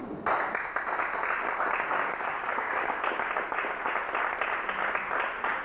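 Audience applauding in a hall: many hands clapping, beginning suddenly about half a second in and dying away near the end.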